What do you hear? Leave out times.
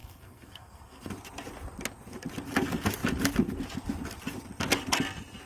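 Handling noise from fingers working small fittings at a model airplane's tail: scattered clicks and rubbing.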